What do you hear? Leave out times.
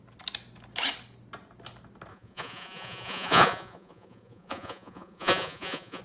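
Workshop clicking and knocking from tools and the plastic air box being fitted and bolted down, in several short runs of sharp clicks.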